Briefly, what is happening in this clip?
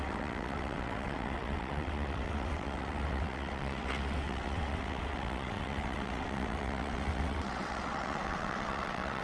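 Steady outdoor road-traffic noise with a low rumble underneath.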